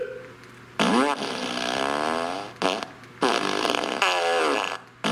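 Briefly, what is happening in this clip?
Remote-controlled Fart Machine No. 2 (Boom Box Blaster) novelty speaker playing recorded fart sounds: several wavering bursts.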